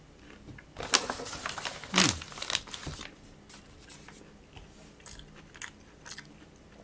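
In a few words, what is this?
chewing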